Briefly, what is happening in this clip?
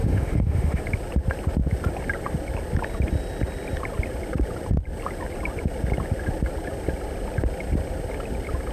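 Flowing stream water heard with the microphone underwater: a muffled, steady wash broken by frequent irregular low thuds and gurgles.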